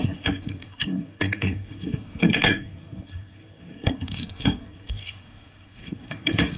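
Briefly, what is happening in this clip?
Socket ratchet clicking in irregular bursts, with metal clinks of the tool on the hub, as the hub is screwed back down onto the shaft of a Denso clutchless A/C compressor.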